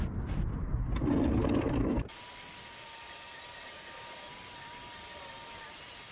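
DeWalt 10-inch table saw running and cutting a sheet of plywood. About two seconds in, the sound changes abruptly to a steady, even hiss with a faint whine.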